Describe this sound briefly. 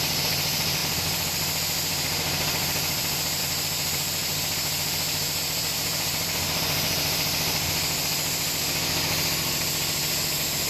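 Vertical form-fill-seal packaging machine running steadily: a constant machine hum under a high, even hiss.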